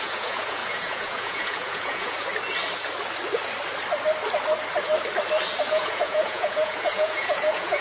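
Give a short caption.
Steady rushing, water-like hiss with a faint high whine, joined at times by a rhythmic chirping pulse that starts and stops several times.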